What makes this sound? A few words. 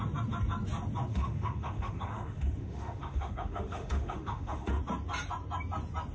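mortar and pestle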